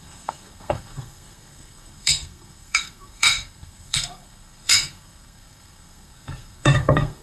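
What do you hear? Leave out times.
Kitchen knife clinking against a porcelain plate while breaking up crumbly fresh curd cheese.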